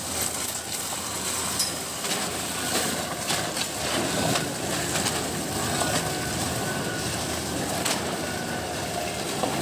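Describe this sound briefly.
Concrete boom pump running steadily while wet concrete pours from the boom hose onto the slab and is worked with shovels: a continuous mechanical noise with a few sharp clicks.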